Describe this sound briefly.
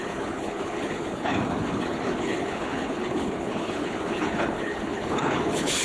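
Diesel switching locomotives moving through a grade crossing.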